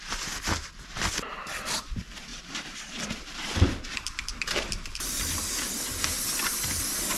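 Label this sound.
aerosol spray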